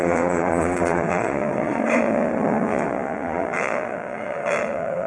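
Tokyo Metro 02-series subway train rolling through a tunnel and slowing. Its motor whine falls steadily in pitch, and sharp wheel clacks over rail joints come further apart as it loses speed.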